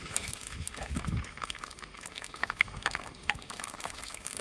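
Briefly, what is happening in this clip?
Food frying in a pan.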